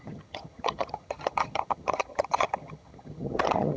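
Shotgun shells pushed quickly into a pump-action shotgun's magazine tube, making a fast run of clicks and clacks. About three and a half seconds in, a single loud shotgun shot ends the timed reload.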